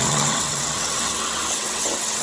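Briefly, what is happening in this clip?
Kärcher K3 electric pressure washer running with its fixed high-pressure power lance spraying a patio step: a steady motor-pump hum under the hiss of the water jet.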